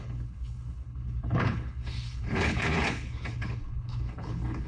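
Corrugated plastic rigging tube and battery cables rubbing and scraping as they are handled and fed through. There are a few short scrapes, about one and a half seconds in and again around three seconds, over a steady low hum.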